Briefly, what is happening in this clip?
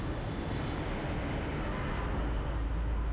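Busy city road traffic, a dense steady rumble of engines, with several short vehicle horn toots.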